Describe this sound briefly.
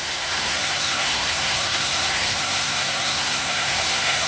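Band sawmill running steadily, its engine and moving blade making a continuous mechanical noise with a high hiss.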